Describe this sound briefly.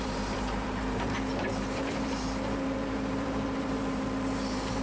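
Case 580L backhoe's turbocharged four-cylinder Cummins diesel running steadily at working throttle, with hydraulic whine, while the backhoe bucket digs mud.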